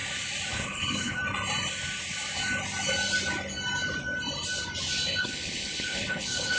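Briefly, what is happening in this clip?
Industrial book-binding machine running: a steady high whine under mechanical clatter.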